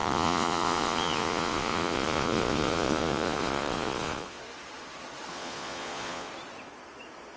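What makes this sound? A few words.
wind and waves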